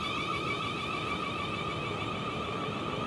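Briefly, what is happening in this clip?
Class 450 Desiro electric multiple unit pulling away from the platform, its traction motors whining with a slowly rising pitch as it gathers speed, over the rumble of wheels on the track.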